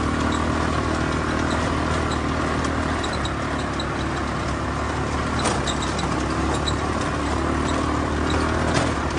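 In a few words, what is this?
ATV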